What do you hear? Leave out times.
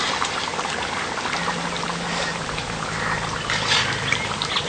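Lamb curry bubbling and sizzling in a large iron kadai, with a perforated metal ladle stirring and scraping the pan.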